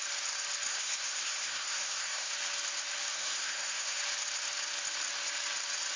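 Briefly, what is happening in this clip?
Handheld electric angle grinder running at full speed, its disc grinding into the steel weld of an AR-15 muzzle brake: a steady motor whine under a harsh, even grinding hiss. It is grinding a flat spot across the weld to uncover the pin beneath it.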